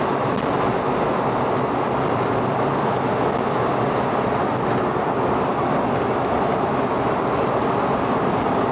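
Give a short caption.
Suzuki Every kei van fitted with Auto Gear Shift, heard from inside the cargo area: its small three-cylinder engine and tyre and road noise at a steady cruise through a tunnel.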